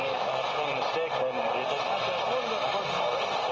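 A Sony TFM-1000W transistor radio's loudspeaker playing a talk station on the AM band, a voice coming through steady static and hiss.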